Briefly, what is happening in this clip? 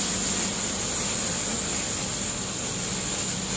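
Concrete block-making machine running: a steady electric-motor hum.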